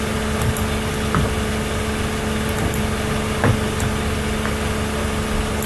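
Steady low electrical hum with two constant tones, with a few faint short clicks scattered through it.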